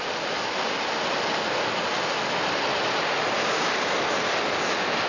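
Propane torch burning steadily: a continuous hiss and rush of gas and flame.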